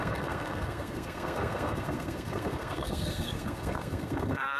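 Beach buggy's engine running as it drives over sand, with wind buffeting the microphone. Near the end a loud tone rises in pitch for about half a second.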